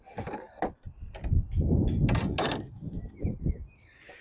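Sheet lead being handled and trimmed with hand tools: an irregular run of sharp clicks, taps and low knocks, with a short scrape near the end.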